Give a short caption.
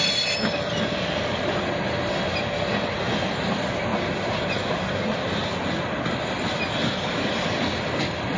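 A string of empty Norfolk Southern coal hopper cars rolling past, the wheels running steadily on the rails with a steady squealing tone. A few sharp clicks come through the rolling noise.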